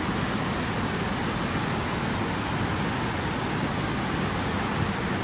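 Fast mountain river rapids rushing over rocks: a steady, even hiss of whitewater with no breaks or changes.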